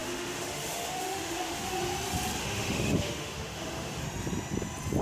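Pair of Class 323 electric multiple units pulling out and accelerating past, with a steadily rising electric traction whine over the rumble of the wheels. A couple of short knocks come from the wheels as they run by.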